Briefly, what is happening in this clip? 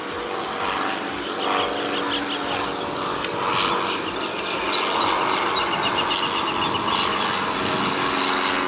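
Cessna 150L light aircraft flying past overhead, its four-cylinder Continental O-200 engine and propeller droning steadily.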